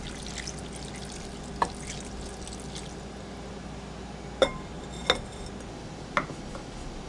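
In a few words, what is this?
knife chopping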